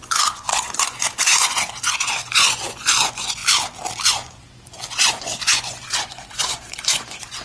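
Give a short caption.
A dog crunching and chewing hard, dry rusk: runs of quick, crisp crunches broken by brief pauses.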